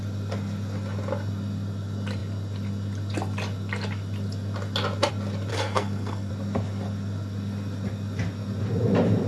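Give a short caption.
Kitchen handling noises while crepe batter is being prepared.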